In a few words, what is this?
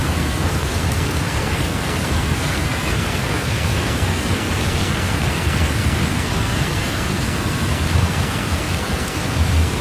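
rain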